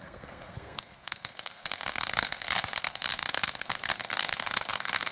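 Consumer ground fountain firework crackling: a single sharp crack about a second in, then a dense rapid run of sharp crackling pops that thins out near the end.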